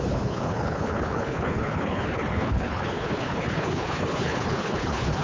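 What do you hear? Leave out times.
Shallow surf washing over wet sand and draining back at the water's edge.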